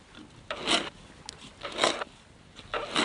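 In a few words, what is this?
hand auger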